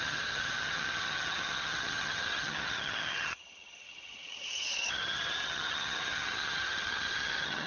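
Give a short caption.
Nitro engine of an LRP S10 Blast TX RC truggy running at high revs, a steady high-pitched whine with a buzzy edge.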